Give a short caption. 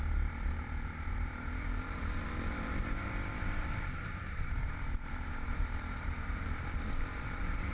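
Off-road motorcycle engine running under load along a dirt lane.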